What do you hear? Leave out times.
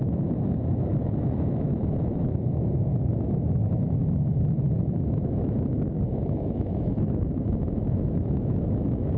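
Wind buffeting a camera microphone during a paraglider flight: a loud, steady low rumble that does not let up.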